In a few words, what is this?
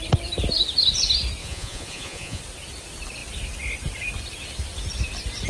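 bird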